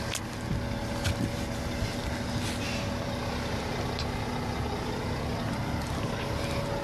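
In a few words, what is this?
crane engine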